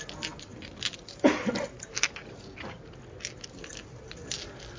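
Handling noise from a homemade wire loop antenna of enamelled copper wire being picked up and gathered: scattered clicks, rustles and crackles, the loudest about one and a half seconds in.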